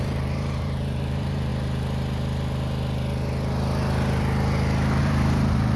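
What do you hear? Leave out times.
Craftsman riding lawn tractor's engine running steadily under load while towing a land plane, with gravel crunching under the wheels and the plane.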